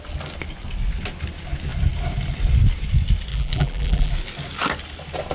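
Fillet knife slicing meat from a deer leg bone on a plastic cutting board: a few faint sharp clicks and scrapes, the loudest about four and a half seconds in, over a low, uneven rumble.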